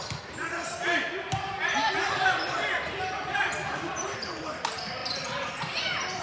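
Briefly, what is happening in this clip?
Basketball bouncing on a hardwood gym floor during play, with voices echoing in a large indoor gym.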